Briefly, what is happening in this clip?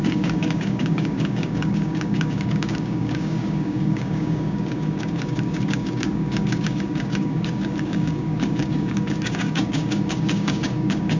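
Paintbrush dabbing on watercolour paper.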